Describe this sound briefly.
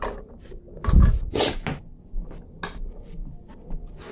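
Small metallic clicks and clacks of SKS rifle parts being handled as the trigger group and fixed box magazine are worked back into the wooden stock.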